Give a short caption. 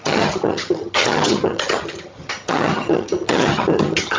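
Tomahawk chopping into a 2x4 of soft construction lumber: a run of sharp wooden chops as the blade bites out a V-notch.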